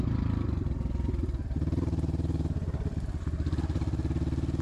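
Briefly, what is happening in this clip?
Motorcycle engine running while riding, its pitch rising and falling several times with the throttle. A few sharp knocks break in along the way.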